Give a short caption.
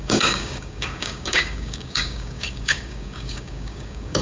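Small plastic slime tubs with snap-on lids being handled and opened: irregular sharp plastic clicks and pops, some loud, as lids are pried off and the tubs are worked over a glass bowl.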